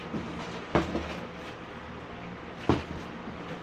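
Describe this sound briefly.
Folded wire pet cage being handled: its metal wire panels clank and rattle against each other and the plastic tray in about five separate sharp knocks.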